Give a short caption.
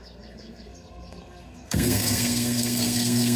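Electrolux Top8 washing machine filling.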